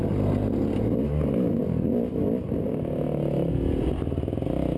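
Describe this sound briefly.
Dirt bike engine heard from on the bike, revving up and down continually as it picks its way over rough rock at low speed.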